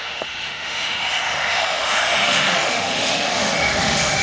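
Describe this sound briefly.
Boeing 717's twin Rolls-Royce BR715 turbofan engines on final approach, growing louder as the jet comes in low and passes.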